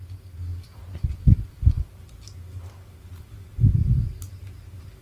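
Handling noise from soldering iron parts on a wooden workbench: soft low thumps about one and a half and two seconds in, and a longer cluster about four seconds in, with a few small clicks, over a steady low hum.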